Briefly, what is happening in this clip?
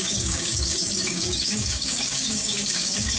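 Chicken frying in a pot of hot oil: a steady sizzling hiss with fine crackles throughout.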